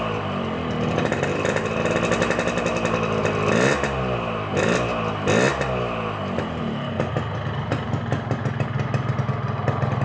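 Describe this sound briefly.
Yamaha two-stroke motorcycle engine with a Boban C33 aftermarket exhaust, cold and just started.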